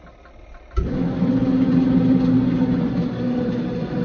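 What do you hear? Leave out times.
Mini washing machine's wash motor humming steadily.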